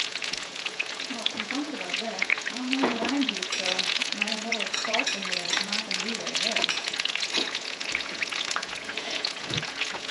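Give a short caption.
Egg rolls deep-frying in hot oil in a skillet: a steady, dense crackling sizzle of fine pops.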